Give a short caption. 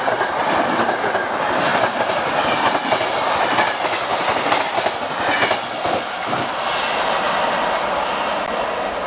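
Regional passenger train of coaches running through the station without stopping.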